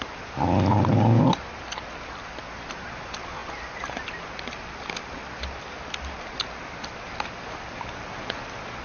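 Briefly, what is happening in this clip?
Dogs growling over shared food.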